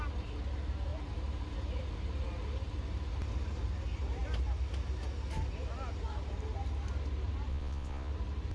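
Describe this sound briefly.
Steady low rumble of idling vehicle engines and street traffic, with indistinct voices in the background.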